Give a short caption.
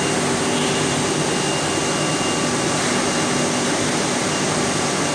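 Steady machinery noise of a running plastic pipe extrusion line, a constant mechanical din with a few faint steady whines.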